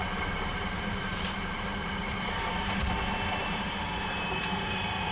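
Hankyu 9300-series electric train running at speed, heard from inside the car: a steady rumble of wheels on rail with a faint steady whine. A knock comes at the start and a sharper thump about two and a half seconds in.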